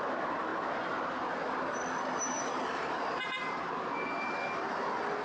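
Steady city street traffic noise, with a brief toot about three seconds in.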